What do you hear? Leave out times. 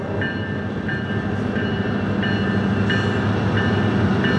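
Union Pacific freight locomotives sounding their air horn.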